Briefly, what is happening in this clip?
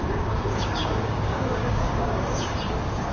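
Small birds chirping outdoors.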